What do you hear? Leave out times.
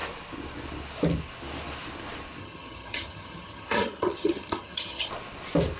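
Scattered light knocks and clicks from a stainless-steel electric kettle being handled and turned over.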